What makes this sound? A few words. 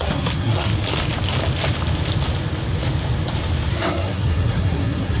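foil tape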